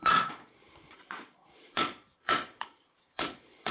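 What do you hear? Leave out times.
Hand-hammer blows on red-hot steel at the anvil as the bar is drawn out.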